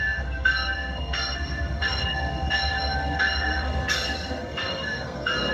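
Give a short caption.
Railroad crossing bell ringing in evenly repeating strikes over the low rumble of a slow freight train's diesel locomotives, a GE AC4400CWM leading an EMD SD70ACU, pulling away from a stop.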